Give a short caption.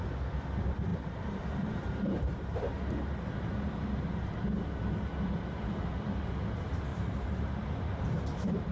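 Subway train running, heard from inside the car: a steady low rumble with a few short louder knocks.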